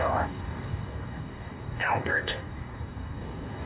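Whispered speech: two short whispered utterances about two seconds apart.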